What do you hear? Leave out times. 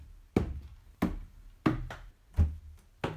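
Footsteps climbing a wooden staircase.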